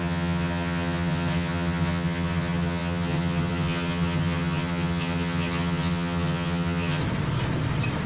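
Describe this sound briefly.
Large road vehicle driving at highway speed, heard from inside the cab: a steady low engine drone under road and wind noise.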